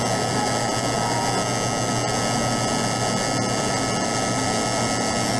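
Electric tattoo machine running with a steady, even hum as the needle works into skin.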